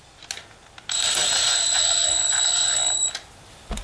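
Cordless impact driver running for about two seconds, loosening a bolt at the gearshift detent lever of a 1985 Honda ATC 125M engine. A faint click comes before it and a short knock near the end.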